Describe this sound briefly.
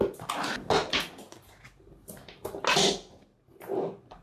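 Small magnetic balls clicking and rattling against each other as the structure is pulled apart and pressed down, in irregular bursts of sharp clicks.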